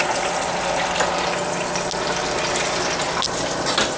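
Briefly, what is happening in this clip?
Spring rolls deep-frying in hot oil in an electric deep fryer, a steady sizzle and bubbling.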